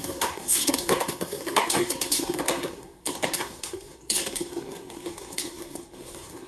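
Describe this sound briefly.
Three Beyblade Burst spinning tops whirring and clattering in a clear plastic stadium, with rapid sharp clashes as they strike each other and the stadium wall.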